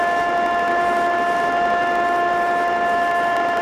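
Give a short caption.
Knifemaking belt grinder running steadily, giving a constant, even whine.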